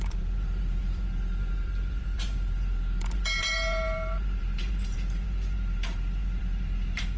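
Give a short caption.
Engine of a log-laden truck running steadily under load as it climbs a steep dirt slope, a low even drone.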